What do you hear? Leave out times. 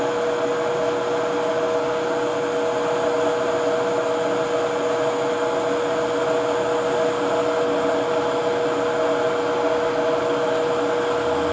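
Hot-air rework station blowing steadily: an even airflow hiss with a constant hum in it. It is reflowing solder paste into new balls on a BGA NAND flash chip being reballed.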